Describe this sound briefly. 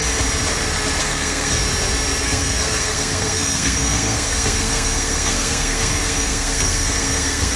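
RC helicopter heard from on board: the electric motor of a T-REX 500 running under a UH-60 Black Hawk scale body, giving a steady high whine over a loud rumble of rotor wash and wind.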